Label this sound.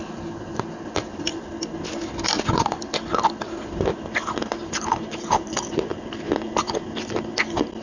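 clay eating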